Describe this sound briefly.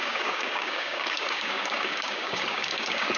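Water running steadily: a thin trickle of spring water pouring off the rocks.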